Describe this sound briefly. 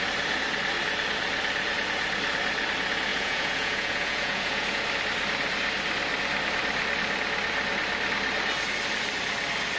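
Band sawmill running with its blade cutting lengthwise through a plank of hard acacia wood: a steady mechanical drone with a strong high-pitched band.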